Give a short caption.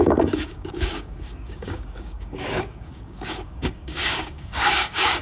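Hands rolling pieces of dough back and forth under the palms on a floured wooden board.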